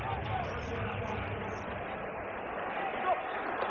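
Steady crowd noise in a football stadium: a broad, even hubbub of many voices with no single sound standing out.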